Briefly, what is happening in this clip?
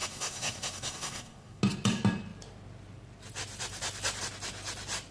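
Lemon being zested on a fine rasp grater.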